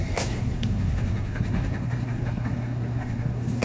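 A pencil eraser rubbing on drawing paper: quick, faint, scratchy strokes over a steady low hum, with a short sharp sound near the end.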